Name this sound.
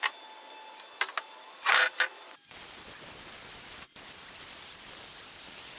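power sander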